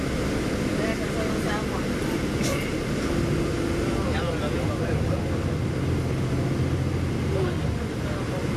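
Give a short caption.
Inside a NABI 40-foot transit bus under way: its engine running with road rumble, the engine note rising and falling as the bus drives.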